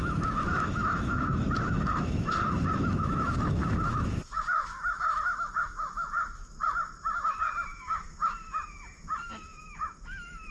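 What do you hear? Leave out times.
A flock of birds calling, many short repeated calls overlapping without a break.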